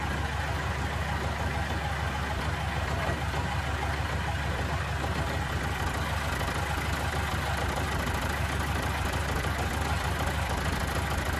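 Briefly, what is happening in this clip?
An engine idling steadily, a low even drone with no change in speed.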